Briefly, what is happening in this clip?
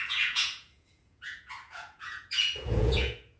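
Indian ringneck parakeet squawking and chattering in four harsh stretches of calls.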